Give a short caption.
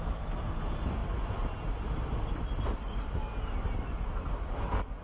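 BMW E30 race car's straight-six engine running hard at high speed, heard from inside the stripped cockpit.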